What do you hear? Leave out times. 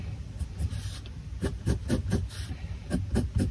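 Pencil sketching on sketchbook paper: faint, short scratchy strokes in irregular runs.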